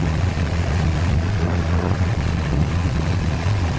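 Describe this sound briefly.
Engine of the vehicle carrying the camera, running with a steady low drone as it drives along a dirt track.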